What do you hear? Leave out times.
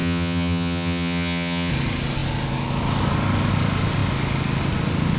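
Small gasoline engine of a walk-behind airless line-striping machine running steadily.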